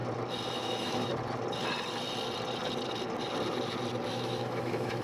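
Drill press running with a Forstner bit boring a shallow hole into a small carved wooden lure piece: a steady motor hum under the scraping of the bit cutting the wood, easing off briefly a few times.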